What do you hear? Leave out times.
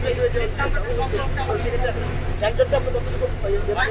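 Steady low drone of a moving shuttle bus heard from inside the cabin, under continuous talk.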